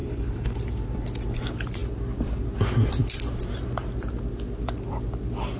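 Small dog playing rough with a hand, scuffling and mouthing at it, with scattered light clicks and one louder brief scuffle about three seconds in.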